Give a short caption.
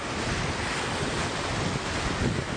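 Wind buffeting the microphone over surf on a shore: a steady rushing noise with gusty low rumbles.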